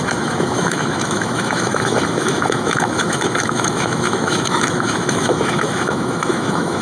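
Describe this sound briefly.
Pembroke Welsh Corgi wallowing in a wet mud hole: scattered small wet squelches and clicks at irregular moments over a faint steady hiss.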